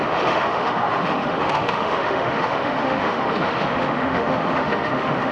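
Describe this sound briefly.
Ride noise from the passenger seat of an open three-wheeler on a rough road: a steady rushing of the moving vehicle with the body rattling and clicking, and a thin steady whine underneath.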